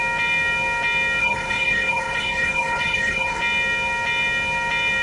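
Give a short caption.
Railroad grade-crossing warning bell ringing continuously at a steady level, over a low hum of waiting road traffic.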